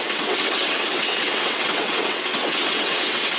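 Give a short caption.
Loaded container flat wagons of a freight train rolling past at speed. It is a continuous loud rumble and hiss of steel wheels on rail, with a running clickety-clack of wheels crossing the rail joints.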